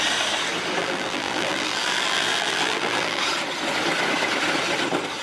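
Toy remote-control monster truck driving over paving stones: a steady grinding whir from its electric motor, gears and knobby tyres.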